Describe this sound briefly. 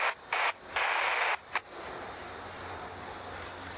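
Norfolk Southern autorack freight train rolling past.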